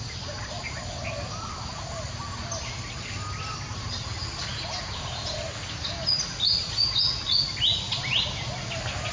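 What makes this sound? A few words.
animal calls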